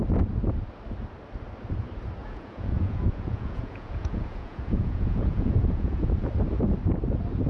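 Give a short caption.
Wind buffeting the camera's microphone in gusts, a heavy low rumble that eases briefly a couple of times.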